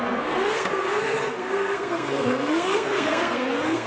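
Drift car sliding past, its engine revving up and down over and over as the throttle is worked, with tyres squealing through the slide.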